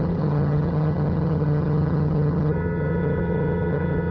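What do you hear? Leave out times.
Motorcycle engine running with an even pulsing beat.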